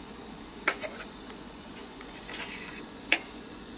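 Cooking sounds: a steady hiss with a few light clinks of utensils against pots and dishes, the clearest about a second in and near the end, as fish cake soup is being made.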